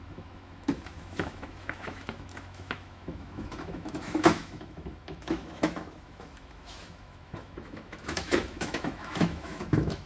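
Clear plastic vapor barrier sheet from a truck door crinkling and crackling as it is pulled and handled, with scattered sharp clicks and knocks; the loudest comes about four and a half seconds in, and a cluster follows near the end.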